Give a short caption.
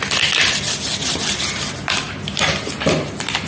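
Plastic felt-tip sketch pens clicking and rubbing against one another as a handful of them is shuffled in the hands, with sharp taps at irregular moments.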